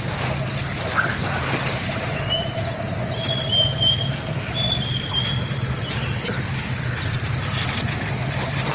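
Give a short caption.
Insects chirping as a steady background.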